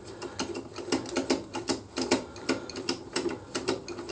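Ratchet and socket clicking, several sharp clicks a second in irregular runs, as motorcycle rear wheel bolts are spun in hand tight.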